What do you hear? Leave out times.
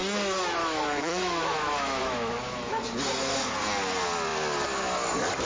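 Dirt bike engines revving, their pitch rising and falling over and over as the throttle is opened and closed.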